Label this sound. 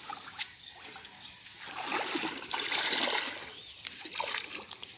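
water splashing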